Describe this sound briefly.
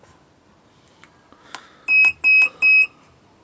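Autel AutoLink AL539 battery tester giving short, high key-press beeps as its arrow key steps the cold-cranking-amp rating down.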